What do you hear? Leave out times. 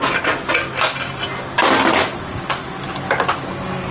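Metal tools and parts being handled on a steel work lift: a series of irregular sharp clinks, clacks and knocks, some in quick clusters.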